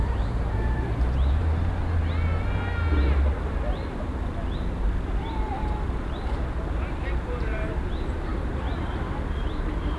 vianden, mountain forest, chairlift
On a path in the forest, watching the downhill city and river. A chairlift with talking passengers floating constantly above my head. Finally I am joined by a dutch tourist family.
Vianden, Berg, Wald, Sessellift
Auf einem Weg im Wald Blick auf die Stadt und den Fluss im Tal. Ein Sessellift mit sich unterhaltenden Passagieren schwebt ständig über meinem Kopf. Am Ende schließt sich mir eine niederländische Touristenfamilie an.
Vianden, forêt de montagne, télésiège
Sur une promenade dans la forêt. Vue de la ville et la vallée du fleuve. Des télésièges avec passagers parlants au-dessus de ma tête. A la fin, une famille de touristes hollandais se joint à moi.
Project - Klangraum Our - topographic field recordings, sound objects and social ambiences